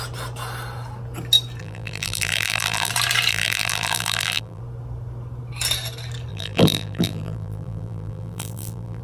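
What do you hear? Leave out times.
A metal straw stirring and clinking against the glass of a mason jar, in stretches of scraping rattle.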